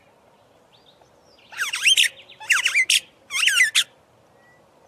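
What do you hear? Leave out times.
Starling of the genus Aplonis calling: short, sharp, high-pitched notes given in quick bursts of two to five.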